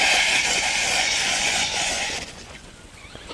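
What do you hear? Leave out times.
Brushless electric motor and drivetrain of an RC monster truck (HPI Savage Flux with a Castle 1717 motor) whining and wavering in pitch as it is throttled up and down across sand.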